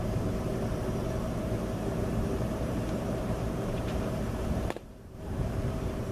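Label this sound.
catcher's mitt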